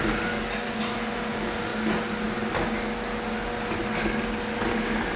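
Samsung robot vacuum running as it drives itself back to its charging dock: a steady motor hum with two held tones, a sharp click right at the start, and a few light taps.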